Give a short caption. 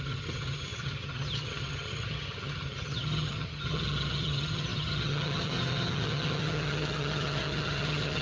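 John Deere 5036D tractor's three-cylinder diesel engine working under load as it drags a cultivator and levelling plank through deep paddy-field mud.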